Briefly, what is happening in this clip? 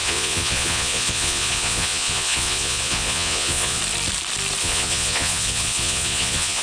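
Pork spare rib pieces sizzling steadily in a hot nonstick frying pan as they are turned with chopsticks, searing until the surface turns golden brown.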